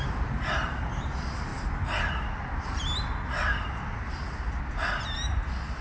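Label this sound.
breathing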